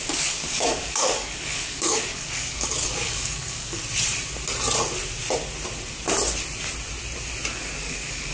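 Metal slotted ladle scraping and turning chicken and potato pieces in a steel kadai, in irregular strokes about once a second that stop about six and a half seconds in, over a steady sizzle of frying.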